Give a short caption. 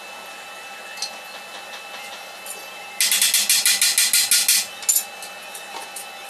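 Stick (arc) welding on a steel tube frame: short spells of arc crackle.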